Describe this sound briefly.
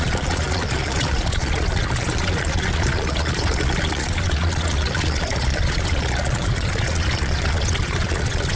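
Water of a small brook pouring and trickling steadily over a low stone step between rocks.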